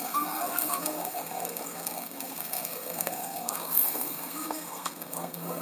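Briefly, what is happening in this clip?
Appe batter sizzling and crackling faintly as it is spooned into the hot, ghee-greased cavities of an appe pan, with scattered light clicks of a spoon on the pan.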